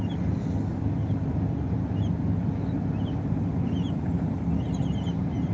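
Steady low outdoor rumble, with faint short high bird chirps scattered through it and a quick run of chirps about five seconds in.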